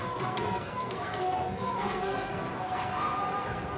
Møhlenpris, Bergen, Norwegen - Bergen - science center Vilvite, centrifugal wheel
Inside the Bergen science center at a handheld centrifugal wheel. The squeaky, singing sound of the turning wheel and moving stand platform inside the overall crowdy atmosphere.
international sound scapes - topographic field recordings and social ambiences
Bergen, Norway, 17 July 2012, ~16:00